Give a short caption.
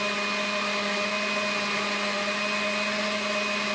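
Countertop blender motor blending boiled Irish moss with water.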